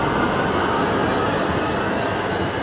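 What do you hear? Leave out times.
Electric tram passing close by: wheels rumbling on the rails with an electric drive whine.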